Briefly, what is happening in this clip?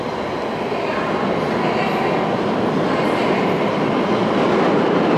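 R46 subway train pulling out of the station, its running noise growing steadily louder as it gathers speed.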